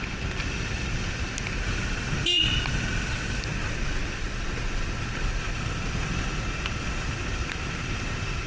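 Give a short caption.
Suzuki V-Strom 650's V-twin engine running steadily at low town speed, with scattered sharp clicks over the motor and road noise.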